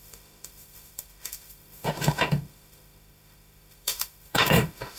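Red paper raffia being handled and cut: a short rustle about two seconds in, then a few sharp snips of scissors near the end, the last of them the loudest sound.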